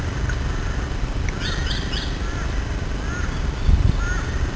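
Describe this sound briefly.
Birds calling from the bush along the water: a series of short chirps and whistles.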